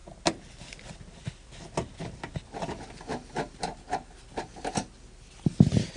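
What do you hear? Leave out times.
Hand nut driver backing out the screws of a dishwasher's lower access panel: irregular light clicks and scrapes.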